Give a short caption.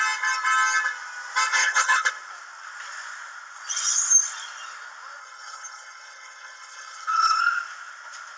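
Street traffic with car horns honking.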